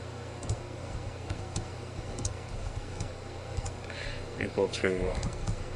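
Computer keyboard being typed on, scattered soft key clicks at an irregular pace, over a low steady hum.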